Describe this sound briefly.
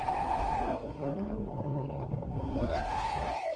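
FPV quadcopter's brushless motors whining, heard from a camera mounted on the quad, over a rushing noise. The pitch rises and falls with the throttle.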